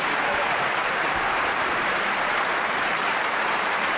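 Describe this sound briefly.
Live concert-hall audience applauding, a steady unbroken sound of many hands clapping.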